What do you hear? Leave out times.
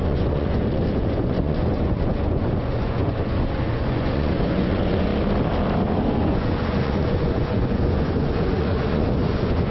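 A vehicle engine running under way, its pitch drifting up and down, mixed with heavy wind noise on the microphone.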